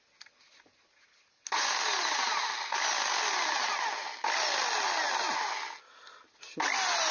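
Meister Craft MPMB 750E rotary hammer's electric motor switched on three times after a few handling clicks, running at full speed, dropping briefly once and winding down about two-thirds of the way through before it starts again. The tool that would not switch on now starts and runs after the repair.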